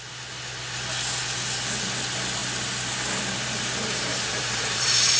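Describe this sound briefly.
Belt grinder grinding the edge of a stainless-steel yanagiba sashimi knife: a steady high hiss of steel on the abrasive belt over the motor's low hum.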